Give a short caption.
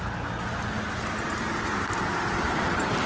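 Road traffic noise.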